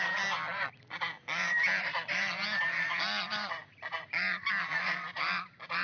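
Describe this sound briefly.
A flock of domestic geese honking and cackling, many calls overlapping in a continuous chorus with a few short lulls.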